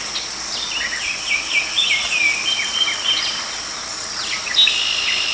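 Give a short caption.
Northern mockingbird singing, running through many different short phrases, each repeated a few times, over a steady high insect drone.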